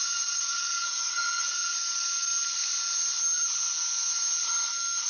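CNC 6040 router's 1500-watt water-cooled spindle cutting, with a dust-extraction vacuum hose held at the cutter: a steady high whine over a hiss.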